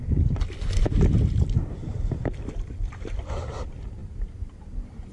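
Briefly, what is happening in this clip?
Wind buffeting the microphone over water lapping at a small fishing boat's hull.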